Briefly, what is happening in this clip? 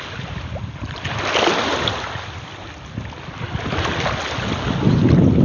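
Wind buffeting the microphone over sea water.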